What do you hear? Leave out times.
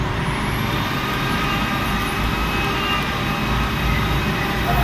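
Steady machine hum from a CNC router workshop, with several held tones.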